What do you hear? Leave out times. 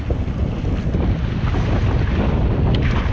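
Wind rushing over an action camera's microphone as a mountain bike descends a dry dirt singletrack at speed, with steady tyre rumble and frequent clattering knocks from the bike jolting over bumps.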